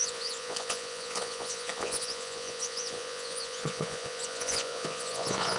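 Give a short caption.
Pencil scratching and paper handling on a sketchbook: short squeaky scratches and scattered clicks over a steady hum.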